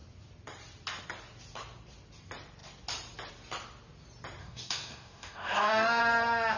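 Table tennis ball clicking in quick, irregular taps. About five and a half seconds in, a loud drawn-out call rises over the taps for about a second and a half.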